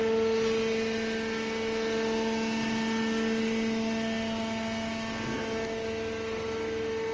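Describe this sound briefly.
Hydraulic baling press running: a steady humming whine from its motor-driven hydraulic pump.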